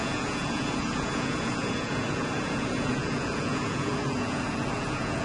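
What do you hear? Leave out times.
Steady mechanical drone of a running chiller plant room.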